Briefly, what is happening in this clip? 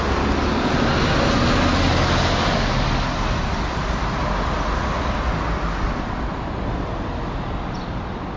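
City road traffic with a steady low rumble.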